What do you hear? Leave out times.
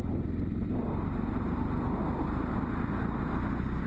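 Yamaha Ténéré motorcycle riding on a gravel track: steady engine and tyre rumble under heavy wind noise on the helmet-mounted camera's microphone.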